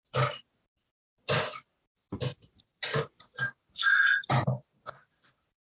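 Cocktail-making noises: ice and a bar tin or glass being handled, giving about eight short clinks and clunks at uneven intervals. The loudest comes a little past three and a half seconds in and has a brief bright ring, like metal or glass struck. The sound comes over a video call.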